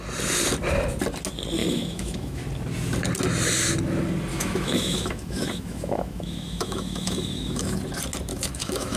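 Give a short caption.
Plastic Transformers Studio Series Ratchet Deluxe action figure being handled and posed: a string of small clicks from its joints as the legs are bent and straightened, with bursts of fingers rubbing and rustling on the plastic.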